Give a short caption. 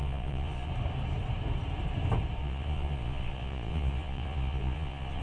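Long-distance passenger train running along the track: a steady low rumble with sharp clacks now and then, about seven of them at irregular intervals.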